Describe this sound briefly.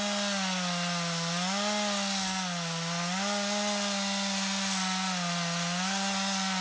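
Two-stroke chainsaw cutting up tree trunks and branches, its engine pitch dipping and climbing again and again as the chain bites into the wood.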